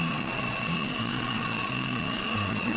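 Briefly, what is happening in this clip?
Electric stand mixer running steadily with a high motor whine, its beaters working a heavy, stiff dough.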